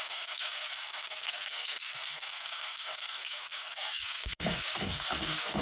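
Chopped onion sizzling and crackling in hot mustard oil in a wok. About four and a half seconds in, a wooden spatula starts stirring it, with repeated scraping strokes against the pan under the sizzle.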